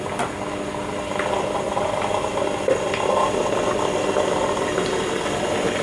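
Small electric motor of a Hattons SE&CR P class OO gauge model locomotive whirring faintly as it crawls along at very low power, with one sharp click about three seconds in.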